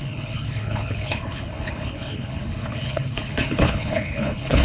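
Scattered light clicks and taps from things being handled, with two sharp knocks about four seconds in, over a steady low hum.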